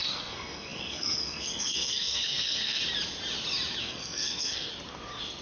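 Songbirds singing in woodland: a run of quick, high chirping phrases, busiest and loudest about two seconds in, then thinner calls, with a short high note near the end.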